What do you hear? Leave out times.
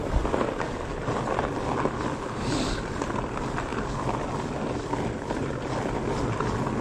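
Fat bike's unstudded tires rolling over icy snow.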